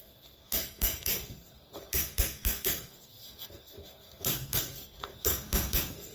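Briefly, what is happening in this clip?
Torque-adjustment collar of a cordless hammer drill being turned by hand, its detents giving short, irregular runs of sharp clicks with pauses between.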